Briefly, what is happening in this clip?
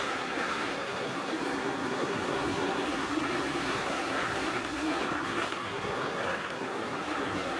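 Freight train of tank-container wagons passing at speed.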